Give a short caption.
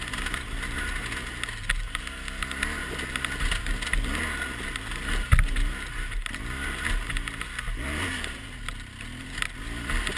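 BMW R1200GS boxer-twin engine pulling up a steep, rocky gravel climb, its note rising and falling with the throttle. Scattered clicks and knocks come from the rough ground.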